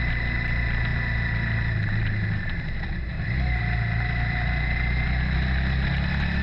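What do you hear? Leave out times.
Motorcycle engine running steadily while riding a dirt farm lane.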